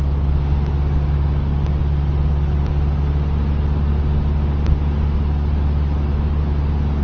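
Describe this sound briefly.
Cessna 152's four-cylinder Lycoming piston engine and propeller running at a steady, unchanging speed: a constant low drone.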